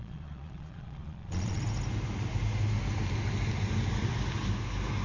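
Classic Mopar car engines running as the cars drive slowly past. About a second in, the sound cuts abruptly to a louder, rougher engine as a Plymouth Duster rolls by close up.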